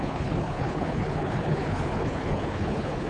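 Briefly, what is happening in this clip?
Steady rushing air of a large shop fan in a dyno bay.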